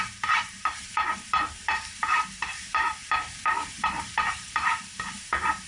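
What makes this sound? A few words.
spatula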